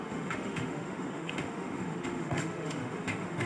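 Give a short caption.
Fingers mixing rice and chicken curry on a steel plate: a handful of light clicks and taps against the metal.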